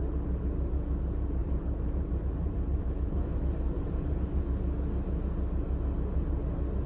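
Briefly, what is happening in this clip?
The rear-mounted Cummins ISL9 six-cylinder diesel of a 2006 Orion VII low-floor bus, running at a constant speed and heard from the passenger cabin as a steady low drone with an even hum that does not change.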